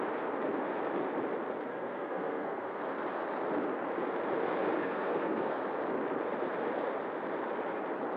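Steady rush of air over the onboard camera's microphone on an RC glider in flight, a constant even roar with no breaks.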